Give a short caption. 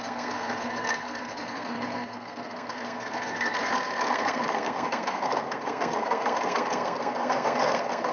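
Drill press spinning a hole saw through rigid aluminum conduit, a steady, loud cutting sound with fine rapid chatter of the teeth, the cut wetted with soapy water.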